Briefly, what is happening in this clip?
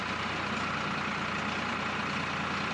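A vehicle engine running steadily under a continuous rushing noise, with no change in pace.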